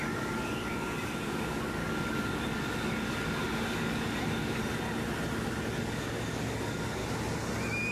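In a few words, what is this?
fire hose spray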